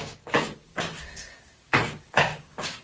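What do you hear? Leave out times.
Footsteps of sandalled feet on rubber gym flooring during a stepping cardio move: faint thuds in two groups of three.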